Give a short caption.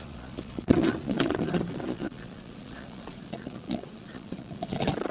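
Hands fitting small steel brake parts onto a miniature-railway riding car's wheelset and brake hanger: scattered light clicks, taps and scrapes.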